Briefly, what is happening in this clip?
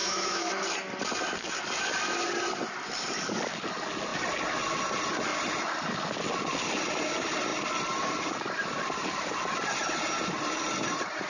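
A gouge cutting into a spinning glued-up blank of stacked wood discs on a BURT wood lathe: a steady scraping hiss of the tool on the wood, with a sharp tick now and then.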